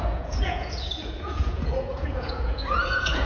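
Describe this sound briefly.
Volleyball players calling out to each other in a large gymnasium, over the repeated thuds of a volleyball being struck by hands and arms and bouncing on the wooden floor.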